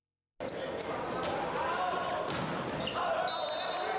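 Men's volleyball rally in a large gym: the ball is struck several times, each hit a sharp smack echoing in the hall, with players calling out. The sound cuts in about half a second in.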